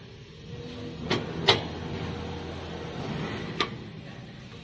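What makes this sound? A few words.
cable plug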